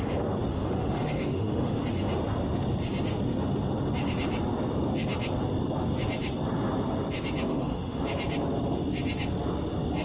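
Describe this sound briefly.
Jet airliner's engines passing overhead, a broad rumble that slowly fades as the plane flies away.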